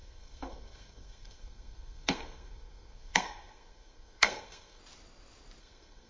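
Knocks: one soft blow, then three sharp, evenly spaced strikes about a second apart, each with a short ring after it.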